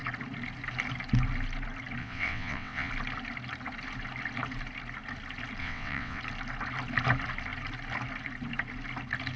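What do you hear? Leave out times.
Water splashing and rushing against a K1 racing kayak as it is paddled, steady throughout with a couple of brief louder splashes.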